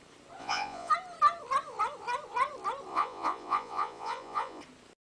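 Domestic cat making a rapid run of short warbling calls, about three a second, wavering up and down in pitch. The calls start about half a second in and cut off abruptly near the end.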